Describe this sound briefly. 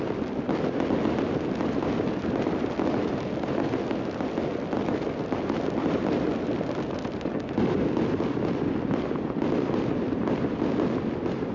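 Aerial fireworks show: shells bursting overhead one after another without a break, a continuous run of booms, pops and crackle.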